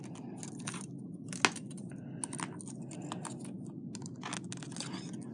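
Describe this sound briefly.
Fingers handling jewellery wire and small butterfly beads close to the microphone: irregular small clicks, ticks and rustles as beads are threaded and the wire is twisted, over a steady low hum.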